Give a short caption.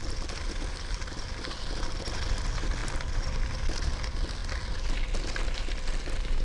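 Wind rushing over an action camera and bicycle tyres rolling on the road while riding, a hiss over a steady low rumble.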